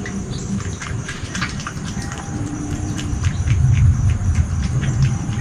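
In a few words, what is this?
fox eating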